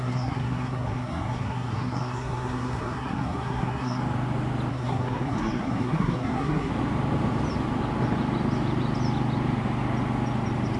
Black River, South Haven, Michigan, USA - Blue Star Highway
Ambient recording from packraft while floating the Black River approaching Blue Star Highway Bridge.
Michigan, United States, 20 July 2021, ~12:00